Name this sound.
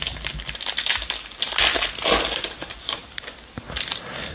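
card pack wrapper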